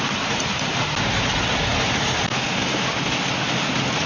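A steady, even hiss like rain, with a few light clicks of a metal fork and spoon against the bowl in the first half-second.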